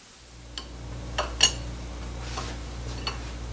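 A few light metallic clicks and taps as a milling machine's table leadscrew and handwheel are handled, over a steady low hum that comes in about half a second in.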